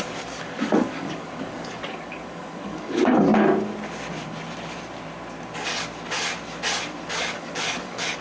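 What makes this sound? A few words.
paper towel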